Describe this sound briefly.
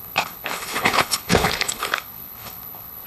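Plastic baby toys clattering and knocking as they are picked up and put away into a fabric storage basket and onto the floor, in irregular handling noises with short pauses between.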